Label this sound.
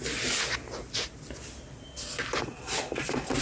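handling noise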